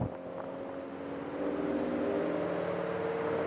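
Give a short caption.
A series of cars accelerating hard away one after another, engines revving and climbing in pitch through the gears, the sound changing abruptly between cars.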